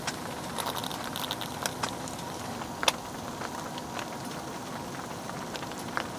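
Okonomiyaki warming in an oiled frying pan over low heat: a faint sizzle with scattered small crackles and pops, one sharper pop about halfway through.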